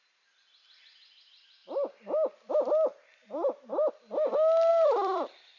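Barred owl hooting loudly: a quick run of about seven short hoots, then one longer drawn-out hoot that falls away at the end, the 'who cooks for you, who cooks for you all' pattern.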